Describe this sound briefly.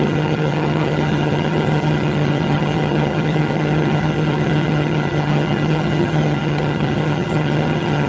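Steady hum and whine inside the cabin of a Boeing 737-800 waiting on the ground, its CFM56 engines at idle.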